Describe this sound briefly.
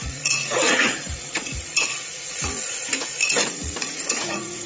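A metal spoon stirring chicken and vegetables in an aluminium pressure cooker, scraping and clinking against the pot at an irregular pace, over a steady sizzle.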